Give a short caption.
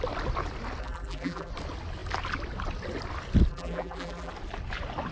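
Kayak paddling: the paddle blades splash and drip water in irregular strokes over a low rumble.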